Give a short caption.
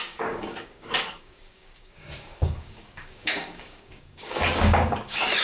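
Cordless drill-driver run in several short bursts, with clicks and handling noises between them, driving screws at the breakers of a consumer unit.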